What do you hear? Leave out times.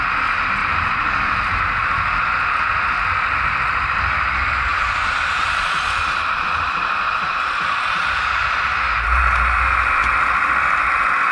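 RC Kubota mini excavator's electric hydraulic pump running steadily with a hissing whir while the model digs.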